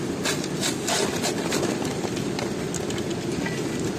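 Smouldering wood and charcoal fire crackling, with a cluster of sharp pops about half a second in over a steady low rushing noise.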